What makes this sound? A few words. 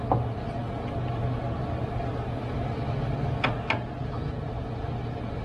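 screwdriver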